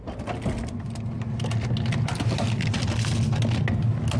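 A freezer being opened and rummaged through for a container: a quick run of small clicks and knocks, with a low steady hum that grows louder.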